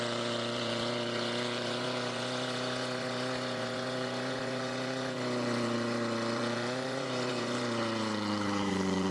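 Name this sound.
fire pump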